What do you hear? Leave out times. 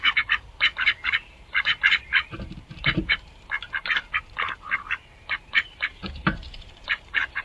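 A female duck dabbling at bird seed in a feeding bowl: long runs of rapid bill clicks and smacks with short pauses, and now and then a dull knock against the bowl.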